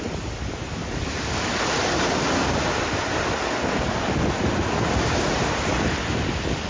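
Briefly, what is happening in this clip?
Ocean surf breaking over reef rocks and washing into a rocky cove.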